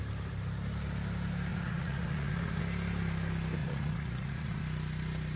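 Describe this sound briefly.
Side-by-side UTV engine running at a steady, moderate speed as the machine fords a shallow creek and climbs out, with water splashing around the wheels.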